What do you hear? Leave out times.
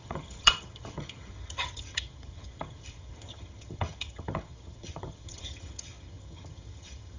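Metal spoon clinking and scraping against a saucepan, a frying pan and a glass baking dish as sauce is spooned out and spread.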